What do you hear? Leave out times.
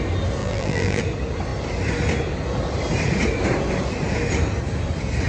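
Double-stack intermodal well cars of a long freight train rolling past at speed: a steady rumble of steel wheels on rail with a regular clickety-clack from the wheels passing over the track.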